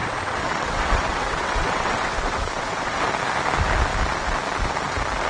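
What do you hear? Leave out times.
Heavy monsoon rain pouring onto the open water of a reservoir.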